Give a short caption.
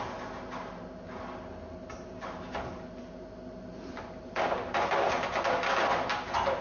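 Wire dog crate rattling and scraping as a puppy outside and a dog inside paw and nose at the bars.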